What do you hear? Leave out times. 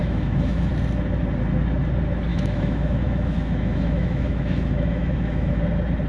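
Vauxhall Zafira's 1.7 diesel engine running steadily, heard from inside the cabin, with a few light clicks now and then.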